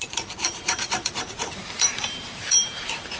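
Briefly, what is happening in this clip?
Cold chisel scraping and clicking against a water pump's gasket flange, chipping off old gasket and paint residue.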